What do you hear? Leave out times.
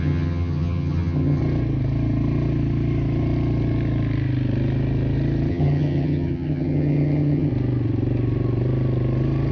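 Yamaha Grizzly ATV engine running steadily at low revs while the quad is ridden.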